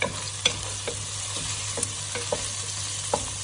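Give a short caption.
Ginger, garlic, green chillies and onion sizzling in hot oil in a coated metal pot, steadily hissing, while a wooden spatula stirs them and clicks and scrapes against the pan.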